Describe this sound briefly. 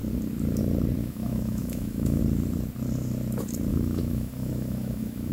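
Cat purring while kittens nurse, a low, continuous purr that swells and fades in a regular rhythm with each breath. A few faint ticks are heard now and then.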